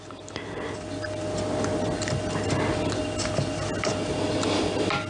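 Soft dabbing of a silicone pastry brush soaking milk into a sponge cake, with a few light clicks and taps, over a faint steady hum.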